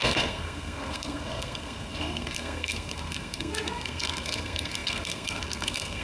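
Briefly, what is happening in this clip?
Foil seasoning sachet crinkling as it is squeezed and shaken over instant noodles in a pot.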